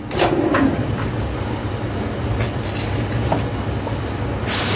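A few light knocks over a steady low kitchen hum, then a hissing rustle begins near the end.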